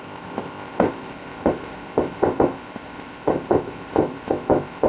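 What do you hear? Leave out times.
Pen or marker tip knocking against a whiteboard while a line of words is handwritten.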